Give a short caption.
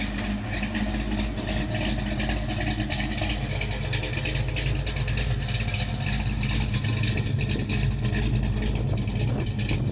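Chevelle SS V8 engine.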